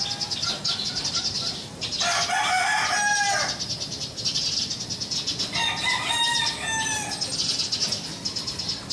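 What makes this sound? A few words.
rooster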